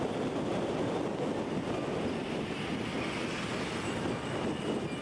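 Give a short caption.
Wind buffeting the camcorder microphone: a loud, steady low rumble that covers everything else.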